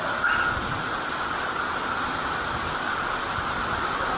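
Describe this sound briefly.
Steady rush of a small waterfall pouring into a rock-walled pool, with brief calls and voices from people in the water now and then.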